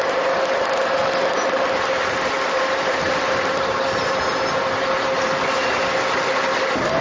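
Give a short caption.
Freight train rolling past a level crossing, a steady rumble of wheels on rail.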